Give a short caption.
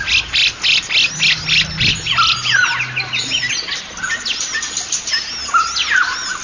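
Several wild forest birds calling and singing at once.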